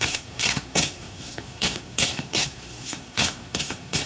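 A deck of reading cards being shuffled by hand: a run of quick, light snaps of card against card, about two or three a second.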